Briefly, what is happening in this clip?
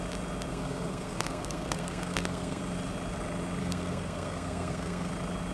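Cabri G2 helicopter's engine and rotors running steadily, heard from inside the cockpit as it descends from a hover to land. A few faint clicks sound over the drone.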